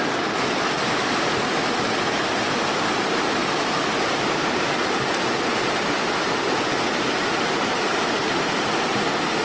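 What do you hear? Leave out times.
Heavy rain pouring down in a steady hiss.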